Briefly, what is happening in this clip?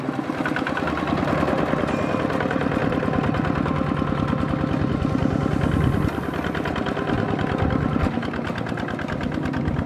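Kubota RT 140 walking tractor's single-cylinder diesel engine running steadily under load while plowing a wet rice paddy, with a rapid, even knock of firing strokes.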